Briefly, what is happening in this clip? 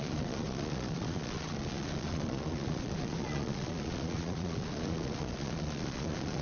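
90-horsepower outboard motor running steadily at speed, with water rushing past the hull and wind buffeting the microphone.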